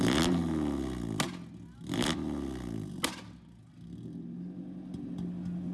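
First-generation Mazda Miata's four-cylinder engine blipped twice from idle, each rev rising quickly and falling back, with a sharp crack from the exhaust as each rev drops off. It then settles back to a steady idle.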